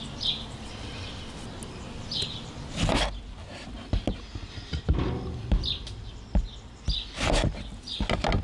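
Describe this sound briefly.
Insects buzzing.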